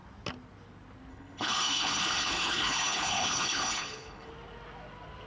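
Greyhound track's electric bell ringing loud and steady for about two and a half seconds, starting abruptly about one and a half seconds in and fading out; at a greyhound track this bell signals that the hare is running, shortly before the traps open. A single sharp click comes about half a second in.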